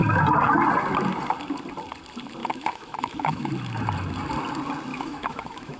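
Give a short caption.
Scuba diver breathing through a regulator underwater, recorded from the camera's underwater housing.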